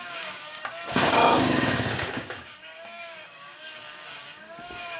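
One pull on the recoil starter of a vintage TERHI 5 hp two-stroke outboard motor, about a second in. The engine spins over noisily for about a second and a half and winds down.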